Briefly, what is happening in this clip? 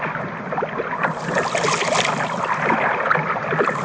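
Water rushing and bubbling over a kayak's deck camera as the kayak rolls under, heavy and muffled.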